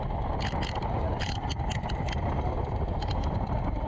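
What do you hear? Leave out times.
Palay being winnowed in front of a Hanabishi electric fan: the fan's steady wind rumbles loudly on the microphone while falling rice grains patter and tick.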